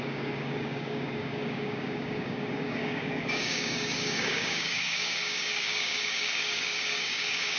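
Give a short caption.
Toshiba TMD 13 CNC vertical boring mill running, a steady machine hum with one held tone.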